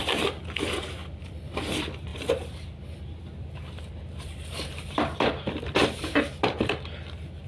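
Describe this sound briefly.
Plastic desk fan (Maspion F-18 DC) being handled: a series of knocks, clicks and rustles.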